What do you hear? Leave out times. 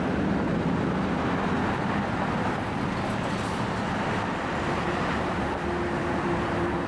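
Steady road traffic noise from slow or stopped rush-hour cars and buses, with engine hums rising and falling as vehicles idle and move.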